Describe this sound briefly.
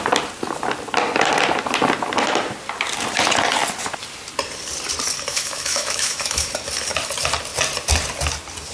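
Wire whisk beating tempura batter in a stainless steel mixing bowl.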